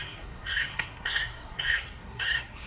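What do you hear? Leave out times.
Gila woodpecker calling.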